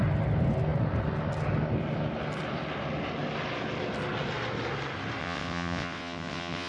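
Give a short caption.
Avro Lancaster's four Rolls-Royce Merlin piston engines droning as the bomber flies over.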